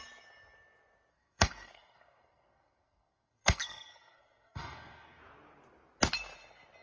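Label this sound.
carbine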